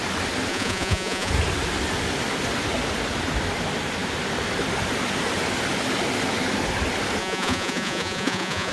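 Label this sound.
stream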